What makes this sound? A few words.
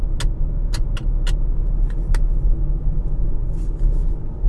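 car interior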